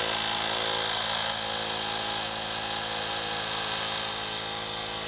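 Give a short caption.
AstroAI A220B 12 V portable tire inflator running steadily at one even pitch, its small air compressor pumping up a car tire that reads just under 30 psi.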